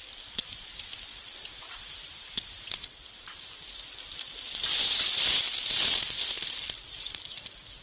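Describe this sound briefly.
Dry leaf litter crackling and rustling, with scattered clicks over a steady high hiss.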